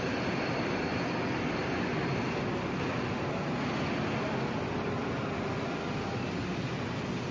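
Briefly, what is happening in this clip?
Mazak E-1550V/10 five-axis machining center running: a loud, steady mechanical hum and rush with a faint high whine at times.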